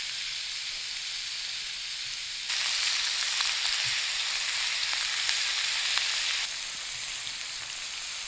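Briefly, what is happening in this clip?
T-bone steak sizzling on a ridged cast-iron grill pan over hot coals: a steady frying hiss that grows louder and softer in stretches.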